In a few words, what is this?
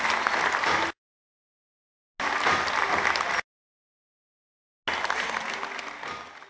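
audience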